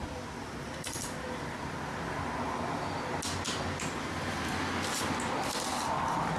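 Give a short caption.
Hand torque wrench tightening intake manifold bolts: scattered light ratchet clicks, some in quick runs of several.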